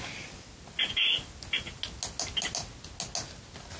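Computer keyboard keys being pressed: a quick, irregular run of light clicks starting about a second in.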